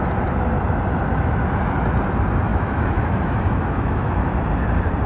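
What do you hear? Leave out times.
Steady low rumble of distant city traffic, an even hum with no distinct events standing out.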